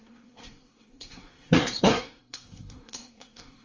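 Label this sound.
power tool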